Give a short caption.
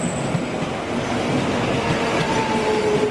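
London Underground Jubilee line 1996 Stock train running along the platform, its wheels rumbling and clattering over the rails.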